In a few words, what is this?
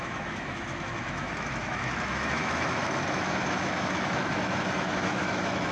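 truck engine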